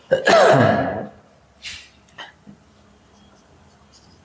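A man's short voiced sigh, falling in pitch, about half a second in, followed by a few faint short scratches of a marker on a whiteboard.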